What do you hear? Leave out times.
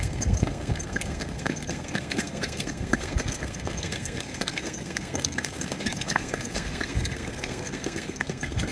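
Pony hooves clip-clopping on a paved road shoulder, from a harnessed driving pony pulling a cart and a small filly walking beside it, over a steady low rumble.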